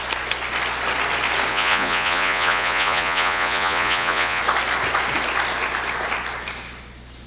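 Audience applauding in a hall, a dense patter of many hands clapping that dies away about six and a half seconds in.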